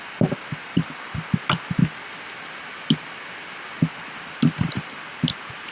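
Computer keyboard being typed on: short sharp key clicks in irregular runs with brief pauses between.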